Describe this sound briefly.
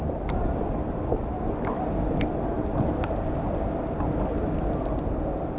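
City road traffic: a steady rumble of vehicles passing.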